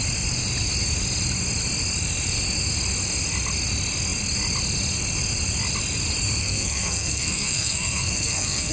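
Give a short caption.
Evening pond chorus: crickets trilling steadily in several high-pitched bands.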